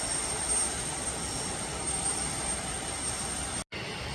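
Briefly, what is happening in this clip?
Japan Airlines Boeing 787's jet engines at takeoff thrust: a loud, steady rush as the plane lifts off and climbs away, easing slightly.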